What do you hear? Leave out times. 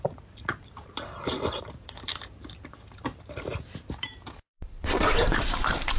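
Close-miked eating of beef bone marrow: soft chewing and wet mouth sounds with scattered light clicks of a metal spoon against the bone.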